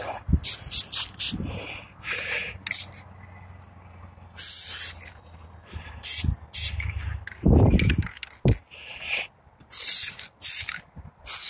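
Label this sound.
spray can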